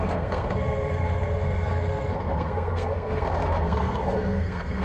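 Silhouette Portrait cutting plotter running: a motor hum with a whine that glides up and down in pitch as the blade carriage moves along its rail and the rollers feed the sheet, with a few light clicks.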